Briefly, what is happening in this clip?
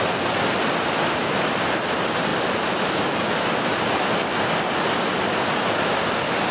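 Mountain river cascading over boulders: a loud, steady rush of white water close by, with no breaks or changes.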